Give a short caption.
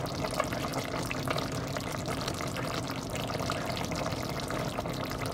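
Thick tomato-based beef stew simmering in an enamelled cast-iron pot: faint, steady bubbling with small pops.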